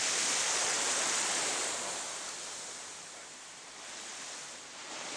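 Sea surf breaking and washing up a stony beach, loud at first, easing off in the middle and swelling again near the end.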